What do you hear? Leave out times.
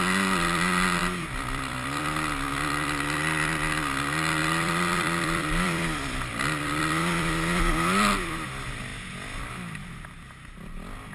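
Yamaha YZ250F dirt bike's four-stroke single-cylinder engine being ridden, its pitch rising and falling as the throttle is worked.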